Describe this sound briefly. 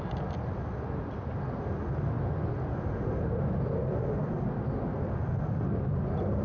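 A low engine rumble that swells and fades.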